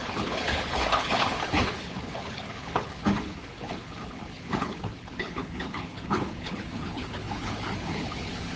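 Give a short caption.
Dump truck tipping a load of broken rock: stones clattering and tumbling out of the raising bed onto a rock pile, with many sharp knocks over a rushing hiss.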